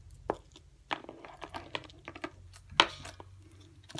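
Handling sounds of a hardcover book and its beaded dangle: beads clicking and light taps and rustles on the cardboard cover. There are a few sharp clicks, the loudest about three seconds in.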